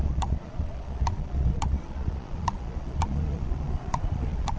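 Frescobol rally: a ball cracking off solid Fastball paddles, seven sharp hits with gaps alternating about half a second and about a second as the two players return it back and forth. A steady low rumble runs underneath.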